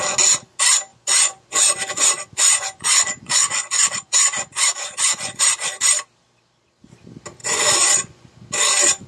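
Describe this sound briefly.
Hand file rasping along the steel edge of a Honda HRC216 mower blade clamped in a vise, sharpening the edge and working out its divots.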